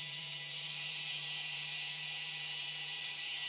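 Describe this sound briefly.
Electric belt grinder running with a steady low motor hum while its abrasive belt grinds a rusty steel rifle part, giving a steady hiss.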